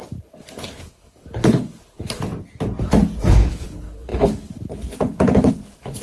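A run of irregular knocks, bumps and thuds, like doors or cupboards being opened and shut.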